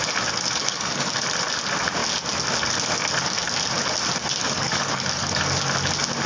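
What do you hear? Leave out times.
Heavy rain pouring onto a wet road and puddles, an even hiss of countless drops.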